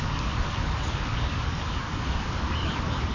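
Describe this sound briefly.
Wind on the microphone, a steady low rumble outdoors.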